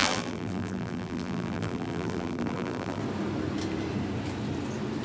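A vehicle engine running steadily, a low even rumble with a steady hum.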